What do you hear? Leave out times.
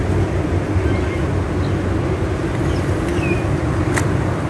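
Steady outdoor background noise, a low rumble with hiss.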